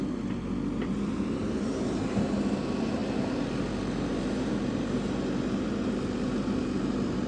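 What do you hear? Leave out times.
JCB backhoe loader's diesel engine running steadily under work, with small shifts in pitch as the throttle changes.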